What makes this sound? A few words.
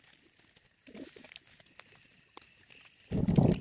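rain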